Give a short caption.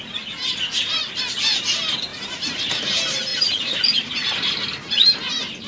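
Many small aviary birds chirping and twittering over one another in quick short calls, with now and then a flutter of wings.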